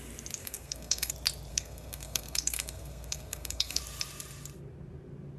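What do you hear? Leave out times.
Oil sizzling in a hot nonstick frying pan as pancake batter is poured in: a steady frying hiss.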